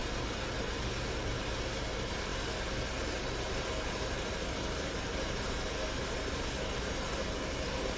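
Urinal flushometer valve flushing after its handle is kicked: a steady rush and hiss of water through the valve into the bowl.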